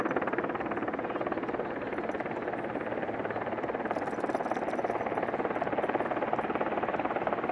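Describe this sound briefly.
Eurocopter AS332 Super Puma helicopter flying low and approaching, its rotor and turbines making a loud, steady, rapid blade chop.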